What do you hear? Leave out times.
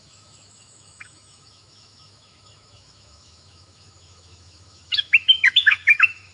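A bulbul (the นกดอกแตง of southern Thailand) singing, used as a decoy call.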